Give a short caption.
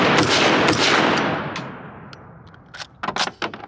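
Gunfire from an AR-style pistol that takes AK-pattern magazines.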